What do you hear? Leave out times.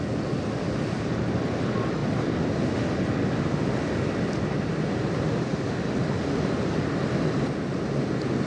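Steady wind noise buffeting the microphone, mixed with the wash of water.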